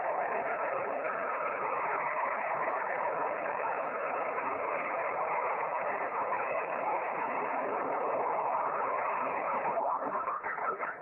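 Yaesu FT-7B transceiver receiving on the 40-metre band: steady static hiss from its speaker. About nine and a half seconds in, a garbled sideband voice starts to come up as the main tuning dial is turned.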